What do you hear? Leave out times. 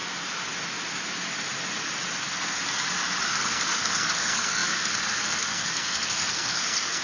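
Motorised Marx 10005 tin toy locomotive running on three-rail track, pulling a long train of tin lithographed cars.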